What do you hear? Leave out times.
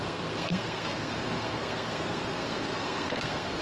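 Steady rush of river water pouring through the dam below which the boat sits.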